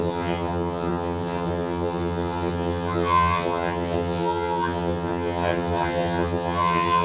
Saint Stephens Green, Dublin, Co. Dublin, Ireland - Summer Afternoon, City Park, Central Dublin
City park - rare sunny afternoon in Dublin - people in droves sitting about on the grass.